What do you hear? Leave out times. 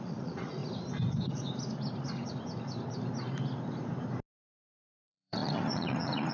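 Small songbirds chirping and twittering in quick, high calls throughout, over a steady low hum.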